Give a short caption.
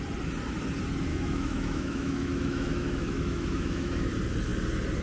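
Road traffic.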